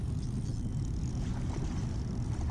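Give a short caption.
Wind buffeting the microphone of a kayak-mounted action camera: a steady low rumble, with a few faint ticks over it.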